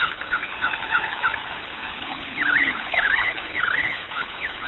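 Animal chirping: quick, high chirps repeating, then a few squeaky swooping calls from about halfway through.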